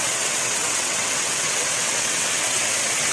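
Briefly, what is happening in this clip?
Waterfall.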